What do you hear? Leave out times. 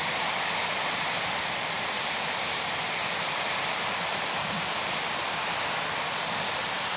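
Steam locomotive blowing off steam, most likely through its safety valves.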